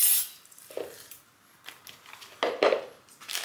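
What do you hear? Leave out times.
Kitchen pot and utensils clattering: scattered knocks and scrapes.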